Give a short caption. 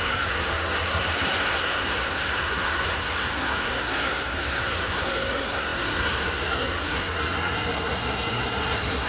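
Freight train cars rolling past on the rails with a steady rush of wheel noise.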